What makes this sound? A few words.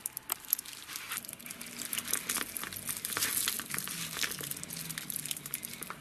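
plastic packet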